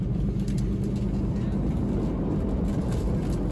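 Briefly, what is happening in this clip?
Mutiara Selatan passenger train running, heard from on board: a loud, steady rumble with a constant low drone.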